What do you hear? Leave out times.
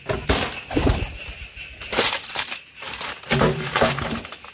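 Woven bamboo wall panels and poles being pulled loose and handled, with irregular bamboo knocks and clatters and the rustle and crunch of dry palm-leaf thatch underfoot. A steady high-pitched drone runs in the background.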